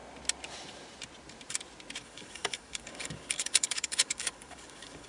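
Small clicks and rattles of cable plugs and leads being handled and fitted into the back of a plastic-cased mobile radio, with a quick run of clicks about three seconds in.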